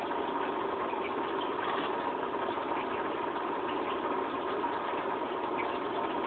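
Steady mechanical hum with a hiss over it, like a small motor running, with a few faint ticks.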